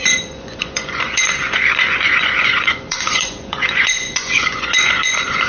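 Metal spoon stirring a liquid sauce in a ceramic bowl: steady scraping with repeated ringing clinks of spoon against porcelain, stopping shortly before the end.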